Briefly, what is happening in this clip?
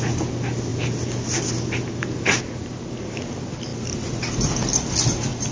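A schipperke's breathing and small dog noises.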